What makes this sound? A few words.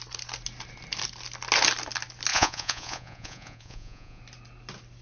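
card wrapper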